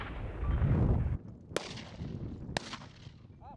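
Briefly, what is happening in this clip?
Shotgun shots fired at flushed gamebirds.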